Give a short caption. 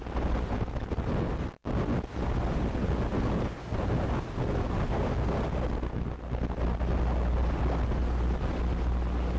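UMX Radian RC plane's electric motor and spinning propeller in flight, heard from on board together with the rush of wind: a steady, loud noise with a low hum underneath.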